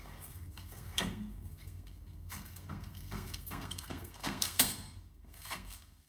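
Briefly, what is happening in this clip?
Spanner clinking and clanking against the steel barrel and die head of a corn puff snack extruder, in irregular metal-on-metal knocks over a steady low hum.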